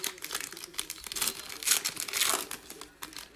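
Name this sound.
foil wrapper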